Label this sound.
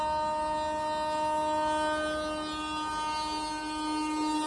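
passing train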